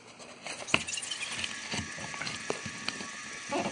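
Folded origami paper being handled and set down: a few light clicks and crinkles of paper over a steady hiss, with a short rustle near the end.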